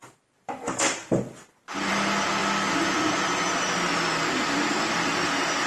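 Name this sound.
3D printer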